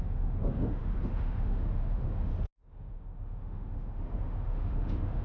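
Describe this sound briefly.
Steady low rumble of a passenger ferry under way, engine noise mixed with wind on the mic.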